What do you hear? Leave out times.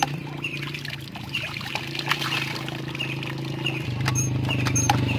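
Hand water pump being worked.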